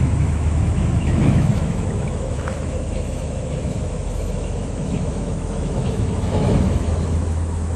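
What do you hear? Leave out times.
Wind rumbling on the microphone.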